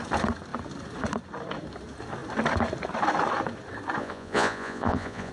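Mountain bike rattling down a rocky dirt trail, with irregular sharp knocks as the wheels hit rocks and roots over a steady noise of tyres on dirt.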